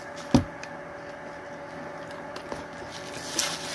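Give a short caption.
A person handling things and shifting about, heard faintly over a low steady hum.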